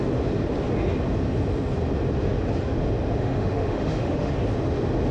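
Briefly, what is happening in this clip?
Indian Railways express passenger train running along the track: a loud, steady rumble of wheels on rail, with no distinct rhythm of joint clicks.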